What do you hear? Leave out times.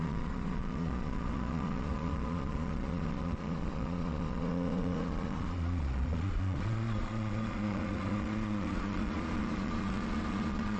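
2022 Yamaha XSR900's inline three-cylinder engine through its stock exhaust while riding.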